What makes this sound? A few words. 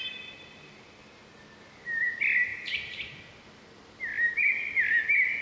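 bird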